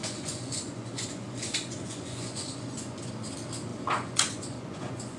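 Small jewelry packaging being handled and opened by hand: faint rustles and light clicks, with two sharper crinkles about three and a half seconds in.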